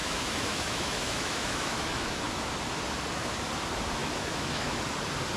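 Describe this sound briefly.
A 60-metre waterfall pouring steadily: an even, unbroken rush of falling water.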